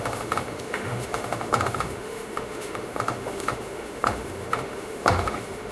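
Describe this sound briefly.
Steel spoon knocking and scraping against stainless steel cookware.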